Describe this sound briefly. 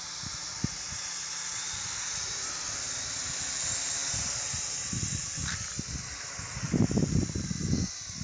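A small WLtoys Q333B toy quadcopter's rotors whirring as a high, hissing whine that slowly grows louder as it flies nearer.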